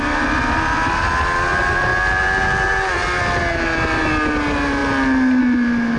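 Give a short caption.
Sport motorcycle engine under hard track riding, its note climbing and falling as the rider opens and closes the throttle through the corners.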